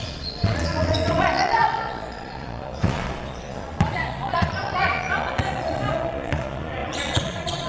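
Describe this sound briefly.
A basketball bouncing on a hardwood gym floor amid players' shouts and chatter, echoing in a large hall.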